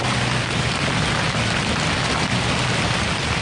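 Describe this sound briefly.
Light rain pattering on forest leaves: a soft, even hiss dotted with many small irregular drop ticks, over a faint low hum.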